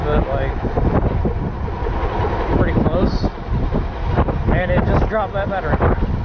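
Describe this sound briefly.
Wind rushing and buffeting over the microphone on a Juiced Hyperscrambler 2 e-bike riding at a steady 20 mph, with a steady thin whine from the drive running underneath.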